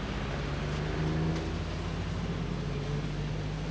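Motor vehicle engine running with road traffic noise, a steady low engine hum under a continuous wash of traffic sound.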